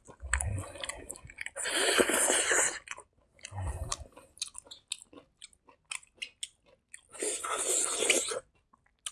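Close-miked chewing of a mouthful of rice eaten by hand: wet clicks and mouth smacks, broken by three longer rushes of noise, about a second each, near the start, about two seconds in, and near the end.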